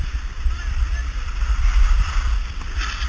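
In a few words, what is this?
wind noise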